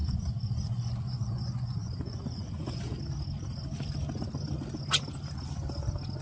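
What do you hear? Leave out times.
Insects chirping in a steady, fast-pulsing high trill over a low rumble.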